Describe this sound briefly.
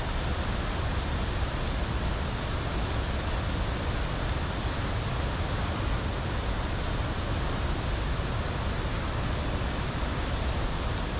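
Steady, unbroken rushing of a wide waterfall in monsoon flood, swollen with heavy rainwater, with a deep low rumble beneath the spray.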